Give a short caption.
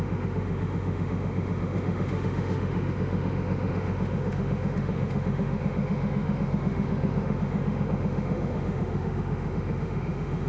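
International DT-530 8.7-litre six-cylinder diesel engine of an AGCO Allis 9675 tractor idling steadily, with an even low pulse and no change in engine speed.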